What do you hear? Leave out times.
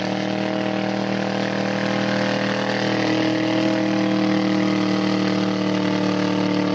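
Pickup truck engine running hard at steady revs as the truck churns through a deep mud pit.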